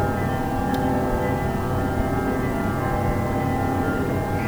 ул. Красная, Краснодар, Краснодарский край, Россия - ringing of church bells at Orthodox military cathedral of St. Alexander Nevsky